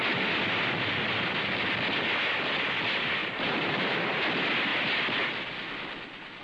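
Continuous roar of battle noise on an old film soundtrack, a dense rushing din of gunfire and blasts with no single shot standing out, which fades away over the last two seconds.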